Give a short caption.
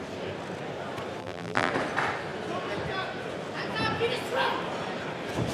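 Crowd at a boxing fight.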